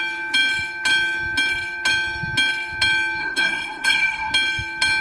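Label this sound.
crossing bell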